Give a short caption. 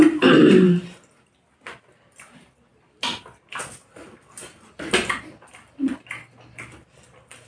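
Close mouth sounds of two people eating rice and fish curry by hand: irregular chewing, lip smacks and wet clicks.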